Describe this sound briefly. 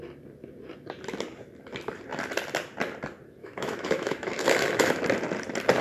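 Close-up crunching and chewing of crunchy corn puff snacks, in clusters of bites.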